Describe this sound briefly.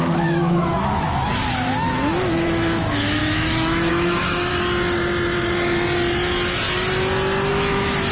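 Drift car engine revving up and down, over and over, through a drift run, with tires screeching and sliding throughout.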